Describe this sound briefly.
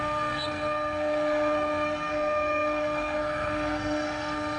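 IR2030 CNC router spindle running with a steady whine while its 12 mm ball-nose bit carves relief into pine, the bit chewing through the wood with a constant rasp.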